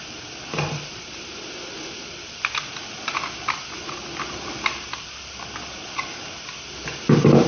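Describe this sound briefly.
Small clicks and scrapes of a screwdriver and wire working a contactor's A2 coil terminal, with light handling of plastic electrical parts.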